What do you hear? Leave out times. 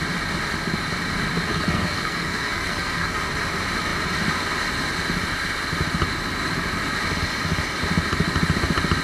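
Lifan KPR150 motorcycle's single-cylinder engine running while riding fast, mixed with wind rushing past the microphone.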